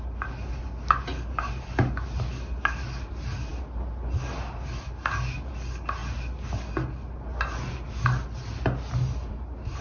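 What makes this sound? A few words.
rolling pin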